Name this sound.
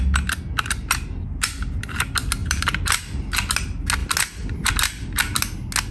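mortise lock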